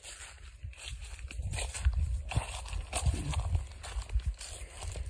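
Footsteps on dry leaf litter and mulch, with scattered rustles and a low, uneven rumble on the phone's microphone.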